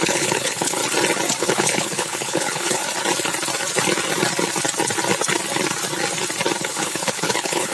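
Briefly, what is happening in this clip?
Heavy rain pouring down onto pavement and standing water, a steady hiss dense with fine drop splashes. A faint steady hum sits underneath.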